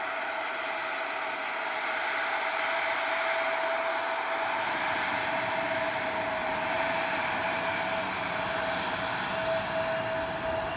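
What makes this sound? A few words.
jet engine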